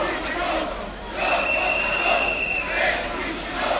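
Large crowd of protesters chanting and shouting in rhythm. A long, steady high whistling tone sounds over them for about a second and a half, starting about one and a half seconds in.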